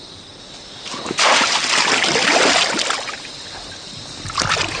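Shallow muddy water splashing and sloshing as a man wades in and plunges a bamboo fish-cover basket down over the water, loudest from about one and a half seconds in to three seconds, with a shorter splash near the end.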